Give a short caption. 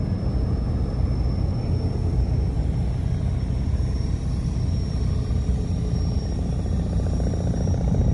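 Steady low engine hum.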